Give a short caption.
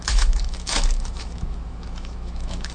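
Foil wrappers of Panini Mosaic basketball hobby packs crinkling and tearing as the packs are ripped open, in irregular crackles.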